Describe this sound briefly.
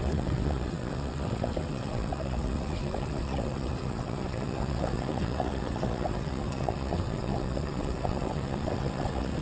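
A pot of stew chicken and red beans simmering in a thick sauce: steady bubbling with many small pops, over a faint low hum.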